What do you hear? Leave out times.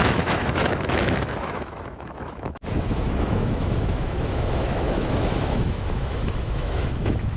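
Strong mountain wind buffeting the microphone.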